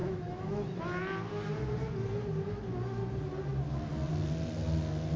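Land Rover Discovery TDI's four-cylinder turbodiesel engine pulling under load as it comes off a steel ramp and drives away. The revs rise briefly near the start and again about a second in, then hold steady.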